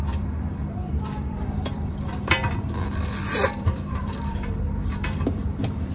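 Hands handling wires and a plastic cable tie inside a rice cooker housing, giving small scattered clicks and taps. About three seconds in there is a short zip as the cable tie is pulled tight around the wire bundle.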